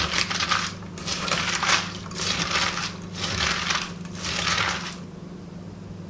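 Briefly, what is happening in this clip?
A hand squeezing and kneading shredded cabbage and carrot soaked in salty brine in a steel bowl, working the vegetables soft for kimchi.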